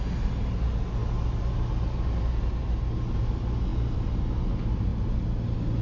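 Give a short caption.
Cessna 150's four-cylinder Continental O-200 engine and propeller droning steadily in flight, heard from inside the cabin. The engine note jumps to a different pitch several times.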